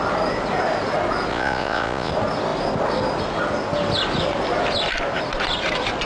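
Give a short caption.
A train passing.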